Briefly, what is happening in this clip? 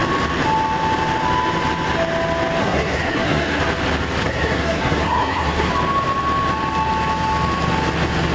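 Passenger train passing close by on the station track.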